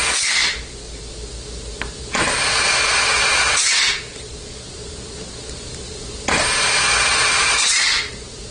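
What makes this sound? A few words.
air blow gun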